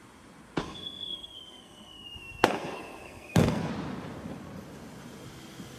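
Fireworks going off: three sharp bangs about a second or two apart, the last trailing off in a long rumbling echo. A high, thin whistle falling slightly in pitch runs between the first and the last bang.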